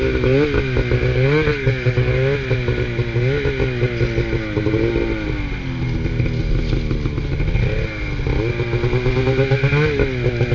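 Polaris RMK two-stroke snowmobile engine revving up and down over and over as it pulls through deep snow, its pitch rising and falling about once a second and easing lower around the middle, heard from the rider's helmet.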